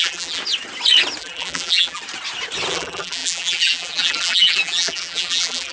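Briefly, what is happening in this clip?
Young Pekin bantam chicks peeping.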